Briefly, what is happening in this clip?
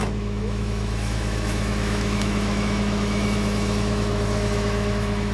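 Tow truck's engine idling steadily.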